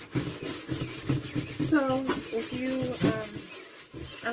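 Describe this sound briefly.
Scrubbing a large sheet pan in a kitchen sink: a continuous rasping rub of the scourer on the pan, stroke after stroke.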